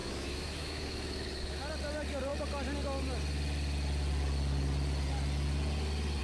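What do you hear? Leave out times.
Sonalika 750 tractor's diesel engine running hard under load as it drags an 18-disc harrow through sand.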